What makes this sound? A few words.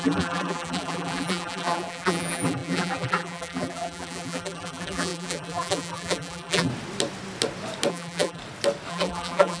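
truck, hammer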